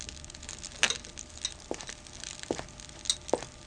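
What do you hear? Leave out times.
Knife chopping food on a cutting board.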